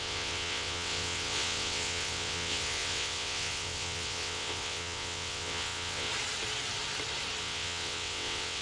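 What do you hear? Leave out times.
Marinated pork pieces frying in a hot wok: a loud, steady sizzle that starts suddenly as the meat hits the hot oil.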